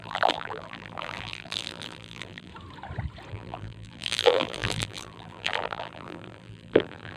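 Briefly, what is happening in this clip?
Irregular water splashes and drips beside a wooden canoe as a bintol crab lift net is hauled up on its bamboo pole and line.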